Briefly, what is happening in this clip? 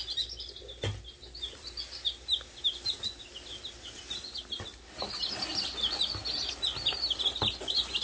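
Week-old chicks peeping continuously, a stream of rapid, short, high-pitched cheeps from several birds.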